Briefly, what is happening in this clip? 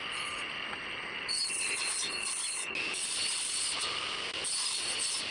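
Table saw running and cutting a sheet of HPL laminate, with a loud whine that dips and climbs back several times as the sheet is fed into the blade.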